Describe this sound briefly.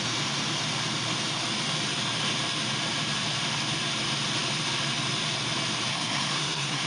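Electric blender running steadily and without a break, pureeing a food mix while its lid is held down by hand.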